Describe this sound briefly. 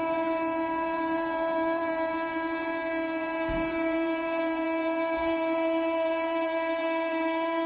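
12-coach Indian Railways EMU electric local train sounding one long, steady horn blast as it approaches at speed, running through the station without stopping.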